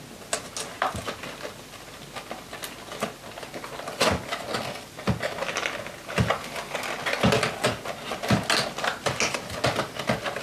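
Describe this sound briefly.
Cardboard gift box being torn open by hand.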